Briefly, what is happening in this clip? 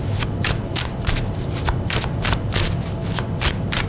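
A tarot deck being shuffled overhand by hand.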